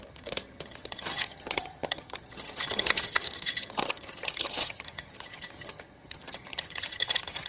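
Knife sawing through the crisp breadcrumb crust of a Nutella-filled bread ball, a dense run of crackling and crunching. It is thickest about two and a half to four and a half seconds in and picks up again near the end.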